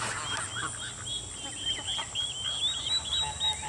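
A flock of white domestic geese and ducks calling: a long string of high, repeated peeping calls, with a run of lower, short notes near the end.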